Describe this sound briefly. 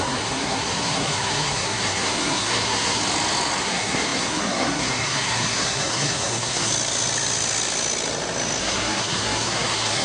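Engines of a line of vintage tractors, grey Ferguson and red Massey Ferguson among them, driving past one after another at road speed, the engine note rising and easing as each tractor goes by.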